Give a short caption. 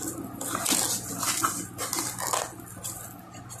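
Clear plastic stretch wrap being peeled and torn off a chrome-finished plastic knee tank pad: irregular crinkling and crackling of the film.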